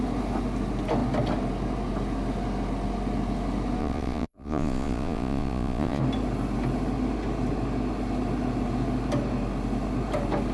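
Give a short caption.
Hitachi Zaxis mini excavator's diesel engine running steadily as it digs and spreads soil, with scattered knocks and clanks from the bucket working the dirt and stones.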